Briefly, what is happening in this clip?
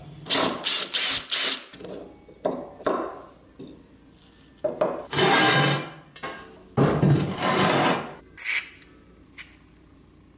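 Rusty metal parts of a dismantled bench grinder being scraped, slid and handled on a wooden workbench.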